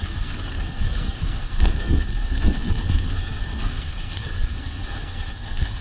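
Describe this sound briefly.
Mountain bike riding a dirt singletrack: knobby tyres rumbling over the trail, wind buffeting the microphone, and scattered rattles and knocks from the bike over roots and stones.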